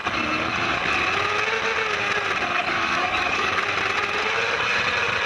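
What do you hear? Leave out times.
Kart cross racer's 600 cc motorcycle engine running hard under racing load, its pitch rising and falling with the throttle.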